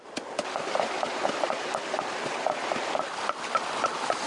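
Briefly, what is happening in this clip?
Wooden pestle pounding red chillies in a wooden mortar.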